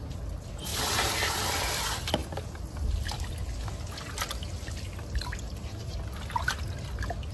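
Water splashing and dripping as water hyacinth plants are rinsed and lifted out of a plastic basin of water fed by a garden hose. About half a second in, a loud rush of running water lasts a second and a half, and then there are scattered drips and small splashes.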